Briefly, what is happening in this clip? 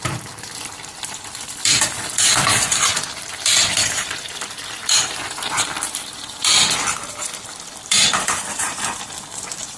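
A metal spoon clinking and scraping against a stainless steel pan as a fish stew is stirred, in irregular strokes.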